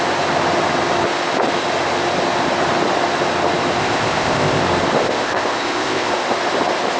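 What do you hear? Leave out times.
Car ferry's engines droning steadily as it gets underway, with a constant low hum and a faint high whine, and scattered knocks and clanks from the vessel.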